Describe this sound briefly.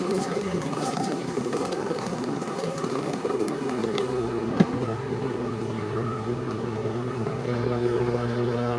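A pot of bulalo broth with onion, garlic and peppercorns bubbling at a rolling boil over a steady hum.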